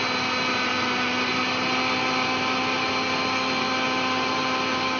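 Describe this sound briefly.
Kenwood countertop blender with a glass jug running steadily, chopping spinach, walnuts and oil into pesto.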